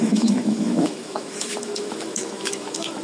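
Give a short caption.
Ginger kitten eating from a bowl, with quick crunching and chewing clicks coming irregularly.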